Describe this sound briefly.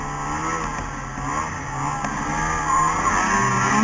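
Snowmobile engine running while riding along a trail, its pitch rising and falling with the throttle.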